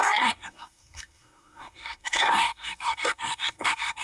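Week-old puppies whimpering and squeaking: a loud wavering cry at the start, another cry about two and a half seconds in, and a string of short squeaks around them.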